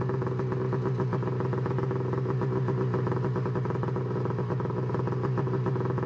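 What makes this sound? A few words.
snowmobile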